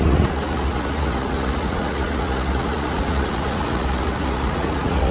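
City street traffic noise: a steady rumble of engines from passing vehicles. A louder low rumble cuts off about half a second in.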